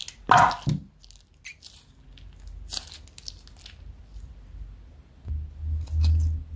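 Thick slime squeezed from a plastic zip-lock bag into a glass bowl, with one sharp plop about half a second in followed by a few soft plastic crinkles.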